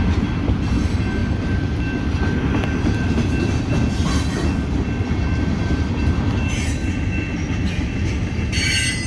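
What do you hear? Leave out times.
BNSF freight train of lumber-loaded flatcars rolling past at a grade crossing: a steady rumble of wheels on rail.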